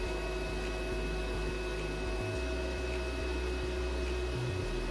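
Cooling fan of a Mitsushi MIT-330 IGBT inverter welding machine running steadily with the machine switched on, a constant whirring hum with a thin steady whine over it.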